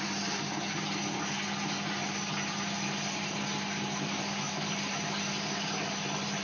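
Aquarium aeration bubbling steadily in the tank water, over a steady low hum from the pump.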